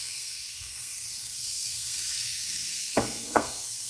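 Steady fizzing hiss of apple cider foaming as it is poured over a homemade volcano in a glass dish. Two sharp knocks about a third of a second apart come about three seconds in.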